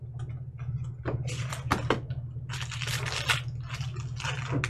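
Foil wrapper of a Panini Prizm basketball hobby pack crinkling and tearing as it is ripped open by hand, in a run of short crackly rustles.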